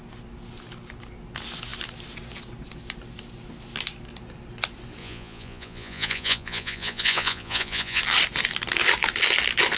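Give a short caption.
Card-pack packaging crinkling and tearing in two bouts.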